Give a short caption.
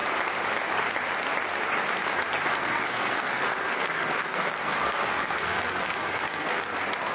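Large crowd applauding: many hands clapping in a dense, steady patter throughout.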